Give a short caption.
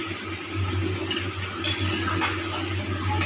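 Curry simmering in a metal pan on a gas stove under a steady low hum, with a few light clinks of a spatula against the pan.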